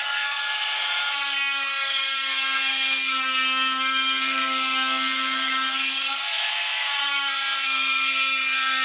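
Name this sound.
oscillating multi-tool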